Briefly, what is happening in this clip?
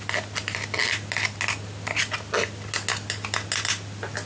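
Small scissors scraping and chipping pressed eyeshadow out of plastic compacts.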